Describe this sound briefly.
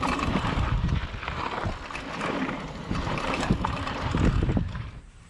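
Wind buffeting the camera microphone and tyres crunching over gravel as a downhill mountain bike rides a dirt trail, with knocks and rattles from the bike over bumps.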